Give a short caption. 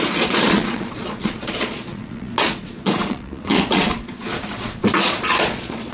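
Cardboard box being opened by hand: packing tape ripped and brown paper wrapping torn and crumpled, with cardboard flaps rustling, in an irregular run of rips and rustles.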